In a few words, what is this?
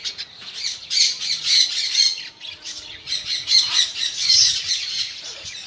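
birds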